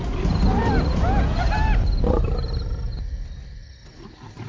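A lioness growls deeply as she lunges at spotted hyenas. The hyenas answer with high cries that rise and fall, about one to two seconds in, and the commotion dies down after about three seconds.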